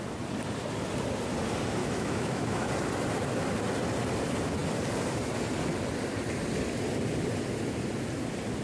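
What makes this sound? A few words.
ocean waves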